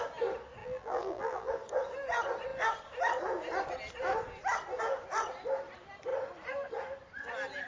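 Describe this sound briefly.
Dogs barking in quick, continuous runs of short barks and yips.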